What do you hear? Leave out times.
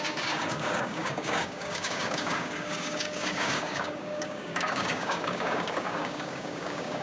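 Tracked excavator's diesel engine and hydraulics running steadily while its steel bucket digs through broken granite, with rocks scraping and knocking against the bucket and each other. The machine's hum shifts in pitch now and then as the hydraulics work.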